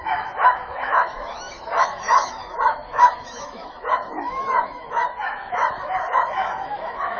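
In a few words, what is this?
dog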